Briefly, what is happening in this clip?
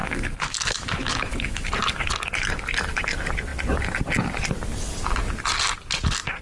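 A cat crunching and chewing dry kibble, a dense run of crisp crunches that barely lets up.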